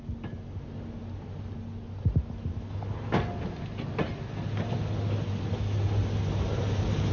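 West Clare diesel rail car running in along the track, a low engine hum growing louder over the second half, with scattered sharp clicks and knocks.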